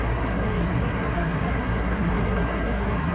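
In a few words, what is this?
hum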